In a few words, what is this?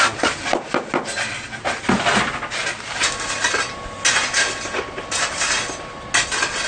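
scraping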